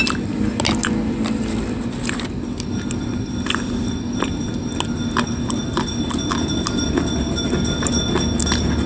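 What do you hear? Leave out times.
Close-up chewing of a piece of white slate stone.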